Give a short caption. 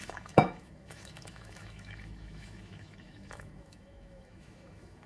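Warm water poured into a well of flour and fresh yeast in a mixing bowl.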